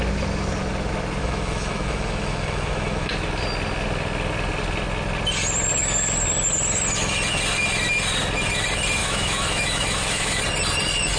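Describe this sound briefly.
Steel forklift hook attachment clanking and scraping as it is slid onto the forks, several separate knocks over a low steady hum.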